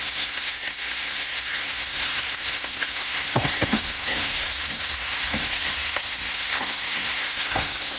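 Cubed beef stir-frying in a hot oiled pan with garlic and onion: a loud, steady sizzle as it is stirred, with a few short knocks against the pan.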